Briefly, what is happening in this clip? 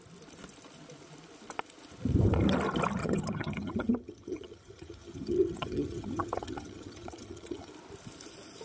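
Water rushing and sloshing heard underwater just below a choppy surface.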